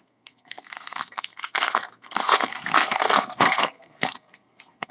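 Foil wrapper of a basketball trading-card pack being torn open and crinkled by hand, loudest in the middle, then a few light clicks as the handling stops.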